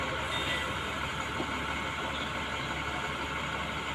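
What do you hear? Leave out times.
A train of ballast hopper wagons rolling past during a reverse shunting move: a steady rumble of wheels on the rails, with a few short clicks.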